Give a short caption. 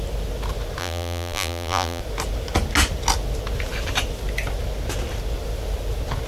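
Hands handling a metal SteelBook disc case: scattered light clicks, taps and scrapes as discs are pressed onto their plastic hubs. A few sharper clicks stand out.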